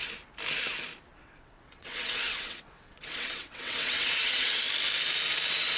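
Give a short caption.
Electric drill boring holes in a plastic motocross front fender, the trigger pulsed in about eight short bursts.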